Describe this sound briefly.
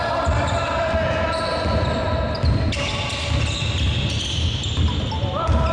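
Sounds of a basketball game in a large indoor hall: a basketball bouncing on the court and players' voices calling out.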